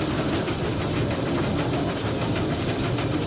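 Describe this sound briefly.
Northern Central Railway No. 17 'York', a 4-4-0 steam locomotive, working hard.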